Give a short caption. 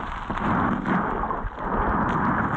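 Shallow seawater heard through a submerged camera's housing.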